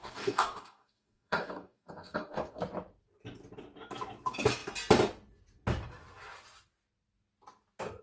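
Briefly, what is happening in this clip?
Kitchen utensils clinking and clattering as a utensil drawer is rummaged and a funnel and glass jar are handled.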